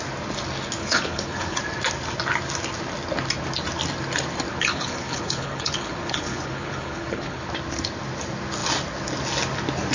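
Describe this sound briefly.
Close-up eating sounds of crispy fried chicken wings and onion rings: sharp crunching bites and chewing with wet, smacking mouth sounds.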